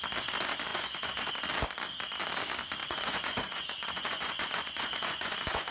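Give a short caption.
Fireworks going off nonstop: dense, continuous crackling and popping, with a steady high-pitched tone running underneath.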